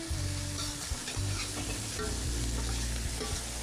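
Chicken breasts sizzling as they brown in a frying pan, with a spoon stirring tomato sauce in a steel saucepan. A few light clicks of utensils against the pans sound over a steady low hum.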